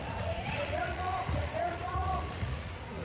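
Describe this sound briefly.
Basketball game in a big echoing gym: the ball bouncing on a hardwood court and players running, with voices of players and spectators calling out throughout. There are a few short, high squeaks.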